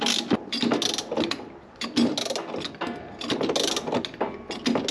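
Socket ratchet wrench clicking in repeated strokes as it turns the threaded rods of a motorcycle spring compressor, squeezing the coil spring on a KYB shock. There is a short pause about two seconds in.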